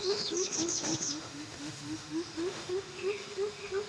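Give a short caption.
Birdsong.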